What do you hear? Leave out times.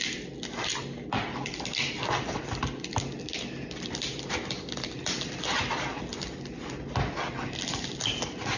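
Hands peeling shrimp and picking through a seafood boil in a paper-lined tray: small cracks, clicks and crinkles of shell and paper.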